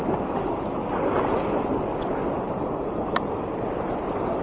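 Mountain trout stream rushing steadily over stones, with one short click about three seconds in.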